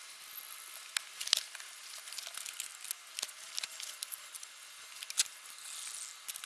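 Plastic carrier bag crinkling and crackling as it is handled close to the microphone, a quick run of irregular sharp clicks. A small bird gives a short high chirping trill near the start.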